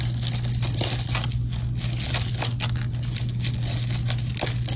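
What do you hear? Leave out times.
Beaded necklaces and metal chains clinking and rustling as they are handled and laid on a tabletop.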